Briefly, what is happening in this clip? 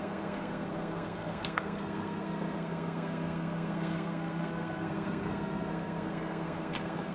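Steady low background hum, with a few faint clicks and taps as a small circuit board and its multi-pin connector are handled and pressed into place on the main board.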